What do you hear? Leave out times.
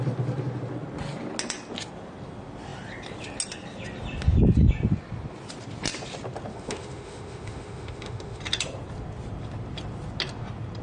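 Irregular metallic clicks and clinks of a hand wrench working the water pump's 10 mm mounting bolts.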